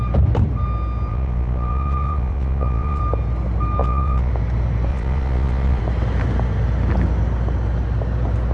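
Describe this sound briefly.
A short silence.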